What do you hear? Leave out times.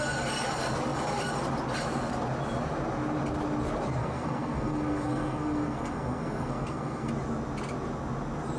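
Tram running on its rails, heard from inside the driver's cab: a steady rumble of wheels and running gear.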